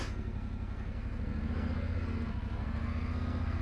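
Yamaha Ténéré 700's parallel-twin engine running steadily at low revs, its pitch rising slightly about one and a half seconds in.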